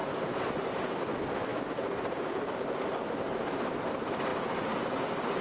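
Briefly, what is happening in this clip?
Heavy-lift helicopter flying overhead with a load slung on a long line, its rotors and engine making a steady, unbroken noise with a low hum.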